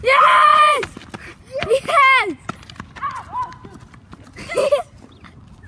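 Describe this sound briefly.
Boys yelling without words.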